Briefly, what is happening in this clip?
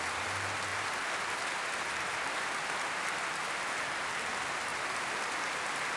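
Concert audience applauding.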